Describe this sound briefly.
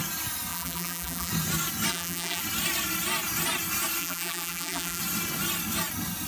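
Gas burner running steadily under a tenor steelpan bowl, burning (tempering) the hammered playing surface before pre-tuning.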